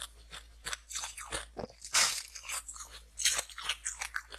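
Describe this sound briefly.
Close-miked eating of ice: a slab of frozen ice is bitten and the pieces chewed, with dense rapid cracking and crunching.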